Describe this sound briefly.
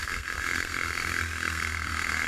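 Go-kart's single-cylinder engine running hard at racing speed, its note cutting out briefly several times over bumps, a sign of the spark plug cap having come loose.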